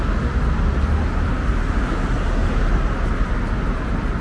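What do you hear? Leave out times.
City street traffic: a steady rumble of cars.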